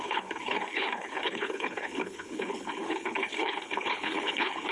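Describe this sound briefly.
Crunching footsteps of a group of men walking along a railway track's gravel ballast. It is a dense, irregular crackle with no steady beat, heard through a computer's speakers.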